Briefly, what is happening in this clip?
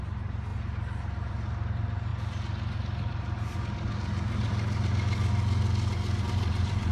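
A CN diesel locomotive hauling a double-stack container train passes at speed.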